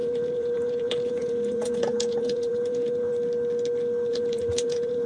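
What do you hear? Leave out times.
A faint, steady single-pitched tone throughout, with faint scattered clicks of a Phillips screwdriver turning screws out of a plastic case.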